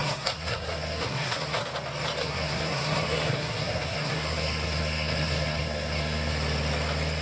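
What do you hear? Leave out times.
Bobcat 751 skid steer's diesel engine running steadily, with short stretches of knocking and clatter a few times through.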